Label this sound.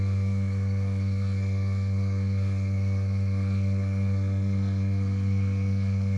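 machine hum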